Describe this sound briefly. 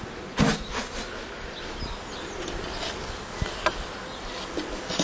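Honeybee swarm buzzing under a steady rumble of wind on the microphone, with a few knocks as the swarm box is handled.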